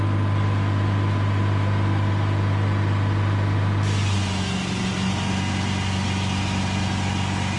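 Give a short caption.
A Detroit Diesel 4-71 supercharged two-stroke diesel running steadily, driving a Frick sawmill's large circular saw.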